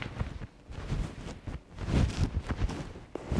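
Cloth rustling and bumping against the microphone as a crocheted shawl is wrapped around the neck and adjusted: irregular scrapes and low thuds, heaviest about halfway through.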